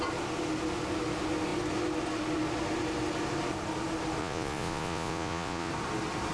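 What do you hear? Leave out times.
Commercial kitchen noise.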